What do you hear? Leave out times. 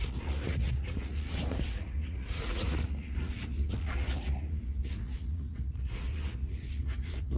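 Handling noise: irregular rustling and rubbing close to the microphone as it is moved over the mats, with a few soft knocks.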